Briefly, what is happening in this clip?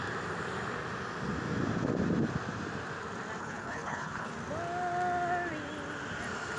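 Steady road traffic noise from a busy street.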